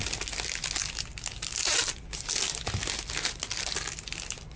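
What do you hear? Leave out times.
Foil wrappers of 2019 Bowman baseball trading-card packs crinkling and tearing as packs are ripped open by hand, in short irregular bursts.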